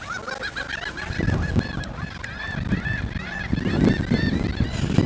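A flock of birds calling in a rapid, overlapping chorus of short honk-like calls. A low rumbling noise, like wind or handling on the microphone, builds underneath from about a second in and grows louder near the end.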